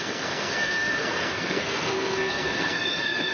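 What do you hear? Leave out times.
Freight train cars rolling past on BNSF track: a steady rumble and rattle of wheels on rail, with brief high-pitched wheel squeals now and then.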